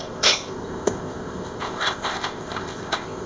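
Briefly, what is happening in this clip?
Containers and items knocking and clinking as someone rummages in a refrigerator, over a steady low hum.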